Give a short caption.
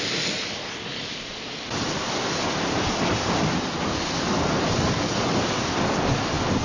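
Inflatable PVC boat dragged over sand and grass, its hull scraping steadily.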